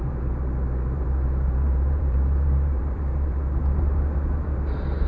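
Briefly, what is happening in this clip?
Steady low drone of a car's engine and tyres heard from inside the cabin while driving on an asphalt road.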